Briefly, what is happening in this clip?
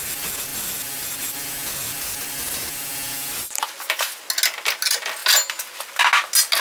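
A belt grinder runs while steel is pressed against its belt to grind a cleaver blank. It comes in a series of short stretches that change abruptly.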